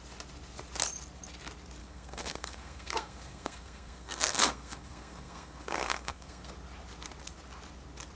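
Metal zipper on a plush sheep toy's fleece being zipped up in several short pulls, with small clicks from the metal pull tab. The longest, loudest pull comes about halfway through, another just after.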